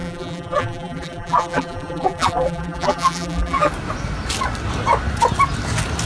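Aseel chickens clucking: many short, separate clucks from several birds, a few louder than the rest. A brief rustling noise near the end.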